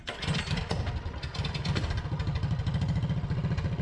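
The Coleman CT200U minibike's 196cc single-cylinder engine starts and catches about half a second in, then runs steadily with an even firing beat through a bare header pipe in place of the stock muffler, the carburetor not re-jetted.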